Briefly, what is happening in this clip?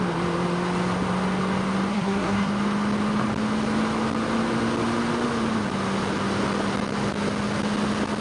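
Car engine heard from inside the cabin, accelerating hard through the gears on a timed acceleration run.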